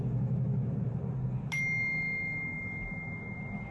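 A kitchen appliance timer bell dings once, just under two seconds in: a single struck, clear tone that rings on and slowly fades. A low steady hum runs beneath it.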